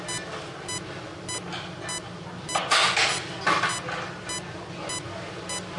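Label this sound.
patient monitor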